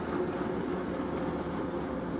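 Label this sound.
passenger train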